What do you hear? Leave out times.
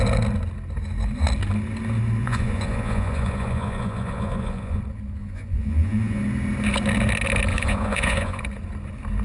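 Nissan Skyline R33 GTS-T, turbocharged straight-six, driving at low speed, heard through a camera mounted low by the front wheel: engine, tyre and wind noise rising and falling.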